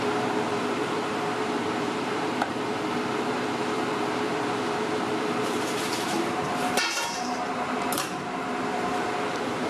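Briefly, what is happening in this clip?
Steady fan hum of kitchen equipment.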